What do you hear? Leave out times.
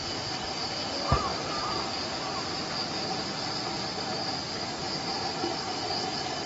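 Steady insect chorus, a continuous high-pitched trill.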